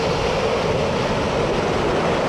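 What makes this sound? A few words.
ocean surf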